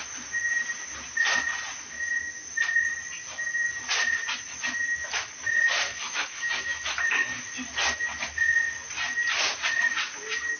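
Clothes being hand-washed in a plastic bucket of water: irregular splashes and squelches of wet fabric being rubbed and wrung. Under them runs a steady high hiss and a short high chirp repeating two or three times a second.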